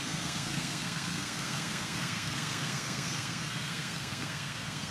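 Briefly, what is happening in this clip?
Steady outdoor background noise with a low, even hum.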